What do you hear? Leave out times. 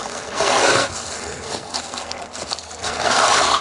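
Plastic masking sheeting rustling and crinkling as it is pulled out and smoothed flat against the wall, with uneven louder swishes.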